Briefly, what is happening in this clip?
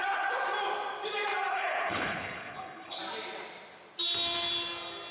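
Voices on a basketball court during a stoppage, with a couple of ball bounces.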